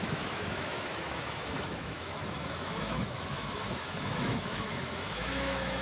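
Heavy wind buffeting on the microphone over a truck engine running as it drives through mud; the engine's note comes through more clearly near the end.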